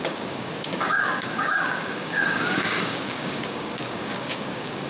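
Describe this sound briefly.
Male Australian king parrot feeding at a metal seed tray: scattered sharp clicks of its beak picking and cracking seed.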